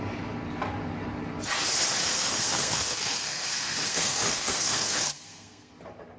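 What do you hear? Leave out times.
Lathe boring the inside of a steel hydraulic cylinder head with a boring bar.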